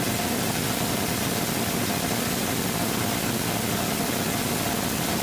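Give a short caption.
Full-scale 3D-printed Rotating Detonation Rocket Engine combustor firing on a test stand: a loud, steady, unchanging rush of noise with a faint steady tone running through it.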